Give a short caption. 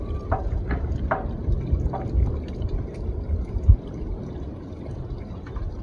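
Water lapping and dripping.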